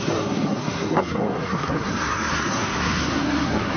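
Cars passing close by on a highway over a steady rush of wind and road noise. A passing vehicle's engine hum comes in about two seconds in and fades near the end.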